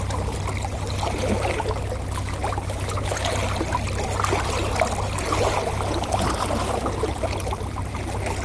Antwerpen, Belgique - Schelde river
Near the Schelde river on the 't Steen pontoon, listening to the water flowing, an helicopter passing and an empty Container ship going to the harbour.